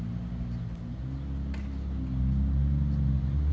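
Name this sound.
car engine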